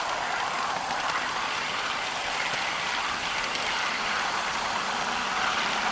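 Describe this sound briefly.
Ridable live-steam miniature locomotive running down the track: a steady rattling clatter of its wheels and running gear on the rails.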